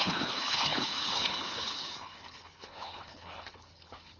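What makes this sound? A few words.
dog splashing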